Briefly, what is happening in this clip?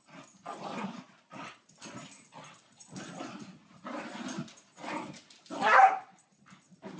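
Two dogs, one a beagle, play-fighting and barking in short loud bursts.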